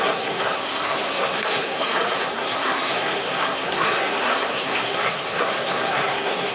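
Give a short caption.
Marine sump aquarium running: a steady rush and trickle of circulating water.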